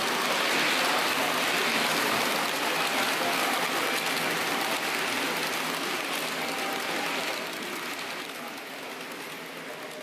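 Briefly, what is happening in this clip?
H0-scale model train running past on the layout.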